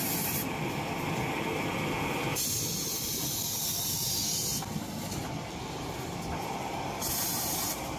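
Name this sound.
packing machine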